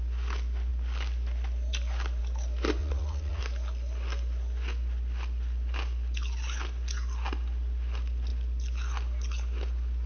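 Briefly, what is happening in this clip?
Freezer frost being bitten and chewed: a long run of crisp, irregular crunches over a steady low hum.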